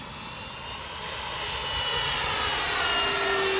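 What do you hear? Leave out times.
Radio-controlled T-28 model aircraft flying, its motor and propeller giving a steady high whine that drifts in pitch as it manoeuvres.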